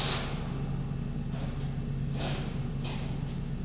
The Sounds of an Anglo-Saxon Cemetery, Sutton Hoo, Suffolk, UK - Sutton Hoo
The National Trust is building a tower on this cemetery.
MixPre 3 with 2 x Rode NT5s